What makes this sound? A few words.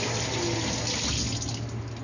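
water tap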